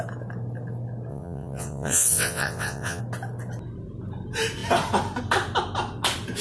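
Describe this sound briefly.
A man laughing in short breathy bursts.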